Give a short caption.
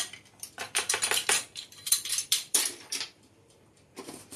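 Kitchen utensils clicking and clattering against each other and the bowl.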